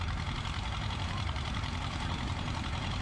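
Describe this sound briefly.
Vintage Allis-Chalmers tractor and pull-type combine running steadily as they work through a windrow of grain: a continuous low engine rumble with machinery noise over it.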